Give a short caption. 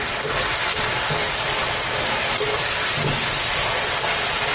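Pieces of ribeye steak sizzling in a hot frying pan, a steady frying hiss, with sharp clicks and scrapes of the utensil against the pan several times as the meat is stirred.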